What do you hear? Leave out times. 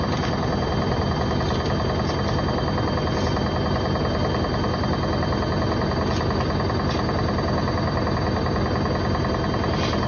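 Gorenje UseLogic front-loading washing machine on its 1400 rpm spin cycle with a very unbalanced load: a steady, even rumble of the spinning drum, with a few faint ticks over it.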